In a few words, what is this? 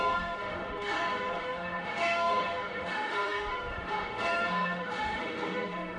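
church bell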